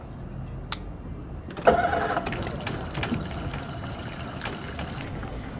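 Yamaha 10-horsepower outboard motor starting: a click about half a second in, then the engine catches suddenly just before one and a half seconds in and settles to a steady idle.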